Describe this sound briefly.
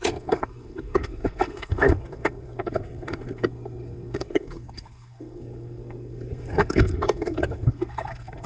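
Irregular clicks, taps and short scrapes of hands and tools working on the plastic housing and screws of a Brother LB5000S sewing machine as it is taken apart.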